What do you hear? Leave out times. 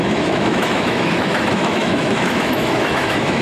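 Freight train's loaded flatcars rolling past steadily, wheels running over the rails with an even, continuous clatter.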